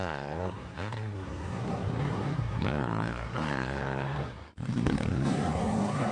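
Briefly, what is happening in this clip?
Motocross bikes on a dirt track, engines revving hard and dropping back repeatedly as the riders work the throttle through corners and gear changes.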